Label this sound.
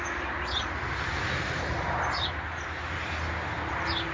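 bird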